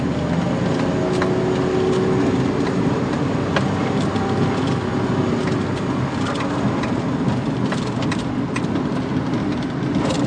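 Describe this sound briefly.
Suzuki Every Wagon kei van driving at a steady speed along a smooth highway: continuous engine and road noise with no changes of pace, a few faint brief tones and small clicks over it.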